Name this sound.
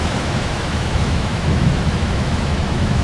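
rainstorm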